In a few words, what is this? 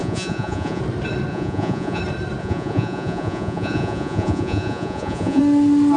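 locomotive horn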